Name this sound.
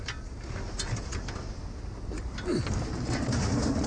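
scrap metal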